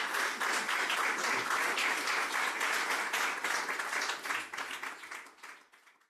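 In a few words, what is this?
applause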